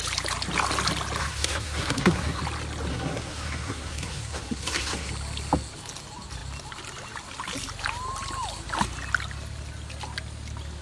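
A plastic paddle worked through water thick with floating water hyacinth beside a wooden boat: watery swishes and splashes with scattered clicks and knocks. A short whistle-like tone rises and falls about two-thirds of the way through.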